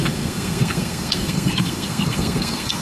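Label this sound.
thunder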